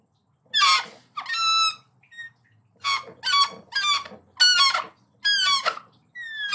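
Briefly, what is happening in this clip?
Air let out of an untied rubber balloon through its neck, pinched and stretched, making a series of short, high squeals.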